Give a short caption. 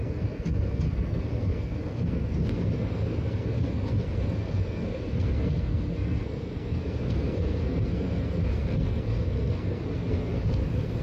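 Passenger express train running on the rails past a goods train on the next track, heard from the open coach doorway: a steady rumble with wheels clicking over rail joints.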